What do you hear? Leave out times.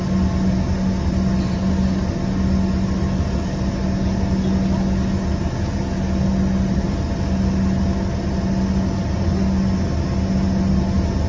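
Steady cabin noise inside an Embraer ERJ-145 regional jet: an even rush of jet engine and air noise under a constant low hum, with no changes.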